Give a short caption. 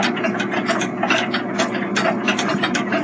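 Many vintage nickel-plated Westclox wind-up alarm clocks ticking together, their faint ticks overlapping in a dense, uneven patter with no single beat.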